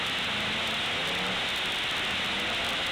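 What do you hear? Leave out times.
Demolition derby cars' engines running and revving together, a loud, constant din with engine notes that rise and fall.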